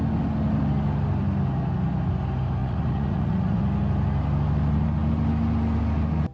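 Engine of a military 6x6 dump truck running steadily as it drives with its bed raised, spreading its load, with a rushing noise over the engine. The sound cuts off abruptly near the end.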